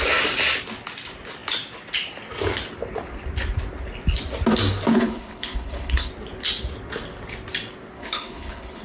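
People eating tteokbokki with noodles: slurping strands, chewing and chopsticks clicking against bowls, a run of small scattered sounds. Two louder short sounds come a little past halfway.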